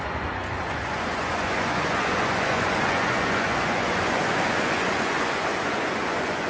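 Football stadium crowd cheering, a dense steady wash of many voices that swells a little in the middle.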